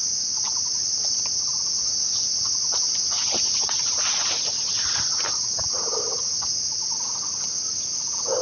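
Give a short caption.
A chorus of insects making a steady, high-pitched hiss that grows gradually louder.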